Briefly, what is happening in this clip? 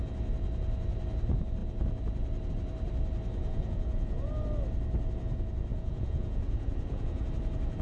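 Military helicopter in flight, its engine and rotor running steadily and loudly, heard from inside the cabin with the side door open.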